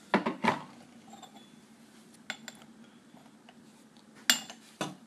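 A porcelain gaiwan lid clinking against its bowl as it is set on to cover the tea for its first steep. There are two sharp clinks about half a second in, a faint one near the middle, and two more near the end.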